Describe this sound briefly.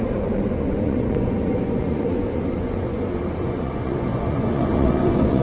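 A steady, low rumbling drone from the outro sound bed of an edited video.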